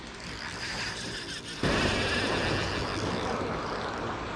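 TiCA EZI Cast 6000 fishing reel ratcheting and clicking as it is worked against a hooked fish on a hard-bent rod, over surf washing on the rocks. The sound turns suddenly much louder about two seconds in.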